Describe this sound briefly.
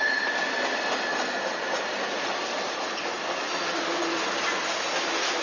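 Loaded freight cars rolling past close by: a steady rumble of steel wheels on rail.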